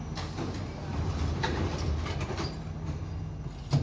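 Subway train doors closing: the beeping door-warning chime stops at the start, then the doors slide shut with knocks. A sharp thump about four seconds in is the loudest sound. The train's steady hum runs underneath.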